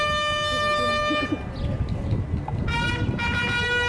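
School marching band's bugles sounding long held notes over drums. The bugles break off about one and a half seconds in and come back in on a higher note near the three-second mark.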